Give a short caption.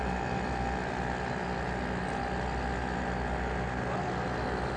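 British Seagull two-stroke outboard motor running steadily at an even speed.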